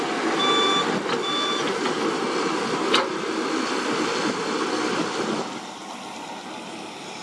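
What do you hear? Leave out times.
Komatsu PC78US mini excavator's diesel engine running under load as it digs, with a few sharp knocks from the bucket and boom.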